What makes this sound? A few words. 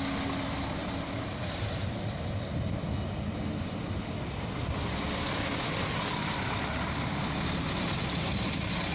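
diesel train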